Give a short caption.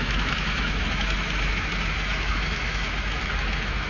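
Märklin H0 model trains running on the layout: a steady rattling hiss of metal wheels rolling on the rails, over a constant low hum.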